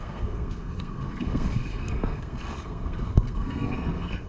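Wind on the microphone and sea noise aboard a small boat, with faint scattered clicks as a spinning reel is wound in.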